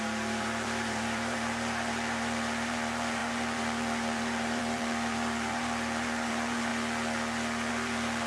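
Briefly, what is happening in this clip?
A Suzuki car engine driving a large Neufron propeller through a reduction drive on a powered hang-glider trike, held at full throttle for a static thrust test. It runs at a steady pitch just under 5000 rpm, pulling about 140 kg of thrust.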